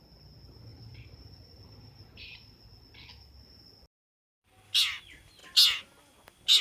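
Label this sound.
bird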